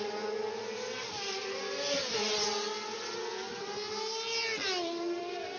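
Racing motorcycle engines running hard at high revs, the pitch climbing and dropping repeatedly as they accelerate and shift gears, then falling steeply about four and a half seconds in.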